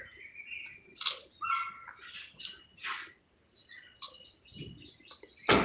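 Dog biting and tugging at a wooden stick: sharp knocks of wood and teeth, the loudest near the end, among short high squeaky chirps.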